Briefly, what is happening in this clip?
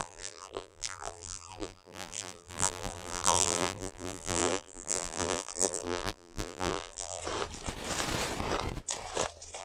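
Biting into and chewing a frozen ice cookie: a run of crisp, cracking crunches close to the microphone.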